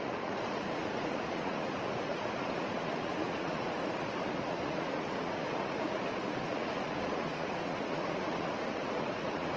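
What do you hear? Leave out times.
Creek water flowing: a steady, unbroken rush of running water.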